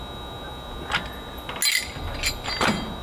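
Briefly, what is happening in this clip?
Light metallic clicks and clinks of hand work on a steel joist hanger, its bolts and a C-clamp.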